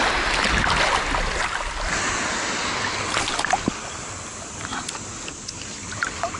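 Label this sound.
wind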